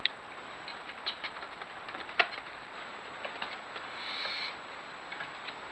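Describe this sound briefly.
Barn owl at a wooden nest box.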